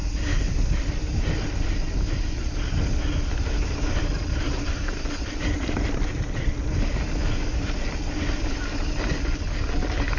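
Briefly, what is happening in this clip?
Nukeproof Scout 275 hardtail mountain bike ridden fast down a rough dirt trail: continuous rattling and clattering from the bike over the bumps, tyre noise, and a heavy rumble of wind on the microphone.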